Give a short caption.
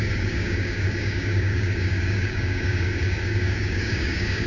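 Snowmobile engine and track running steadily at cruising speed, heard from the rider's seat, with a thin steady whine over the engine's drone.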